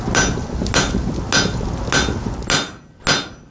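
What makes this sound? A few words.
hammer and anvil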